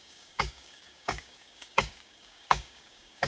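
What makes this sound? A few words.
knocking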